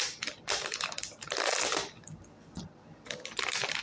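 Toy blind-bag packaging crinkling as it is handled and opened by hand, in four short bursts of crackle with brief pauses between.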